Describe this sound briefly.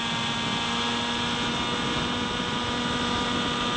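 Electric motor and propeller of a foam FPV plane whining steadily in flight, heard from the camera on board, with air rushing past.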